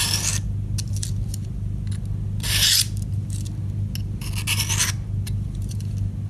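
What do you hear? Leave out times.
The steel blade of a Swiss Army knife is drawn freehand along a ceramic sharpening rod, a dull edge being honed back.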